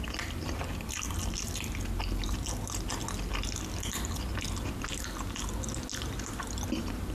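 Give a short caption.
Close-miked chewing of soft sweets: many irregular wet clicks and mouth smacks, over a low steady hum.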